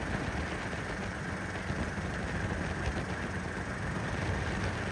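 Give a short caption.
Helicopter in flight: steady engine and rotor noise.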